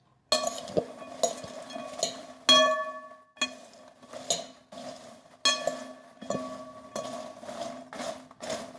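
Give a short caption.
Metal spoon stirring popcorn in a glass bowl.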